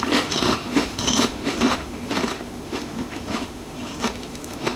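Two people chewing Wotsits, crunchy puffed-corn cheese snacks, with their mouths close to the microphone: a run of short, irregular crunches, more frequent in the first two seconds and thinning out after.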